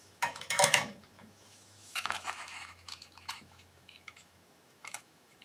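Light clicks, taps and rustling of hands handling a small plastic toy battery box and its wires on a sheet of card, in a few short spells of handling noise.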